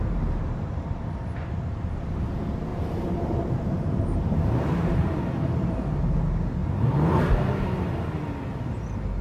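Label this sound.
car engine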